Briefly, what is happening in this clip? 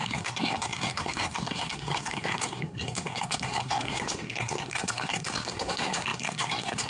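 Dog eating from a bowl: a steady run of quick wet chewing and licking clicks and smacks.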